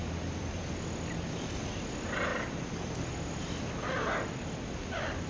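Hyacinth macaw working at a hard palm nut with its bill: three faint, short scraping crunches, over a low steady hum.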